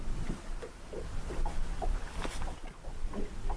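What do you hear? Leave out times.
Steady wind and water noise around a bass boat while a bass is reeled in and landed.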